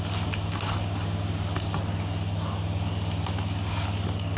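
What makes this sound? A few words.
laptop keyboard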